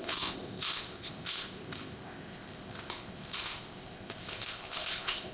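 Plastic Pyraminx puzzle being turned by hand: about ten sharp plastic clicks at uneven spacing, a lull about one and a half to two and a half seconds in, then a quick run of clicks near the end.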